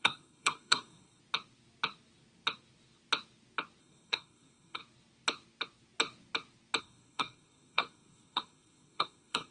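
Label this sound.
stylus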